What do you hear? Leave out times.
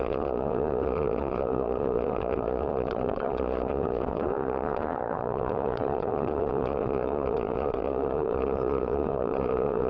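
Steady wind rush and road noise while riding a bicycle, picked up by a camera mounted on the bike, with a steady hum underneath and faint scattered ticks.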